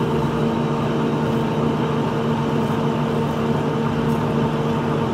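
Metal lathe running steadily while an 11/16-inch twist drill in the tailstock, driven by the power feed, bores through the spinning workpiece. The sound is a steady hum with a few held tones from the machine over an even hiss.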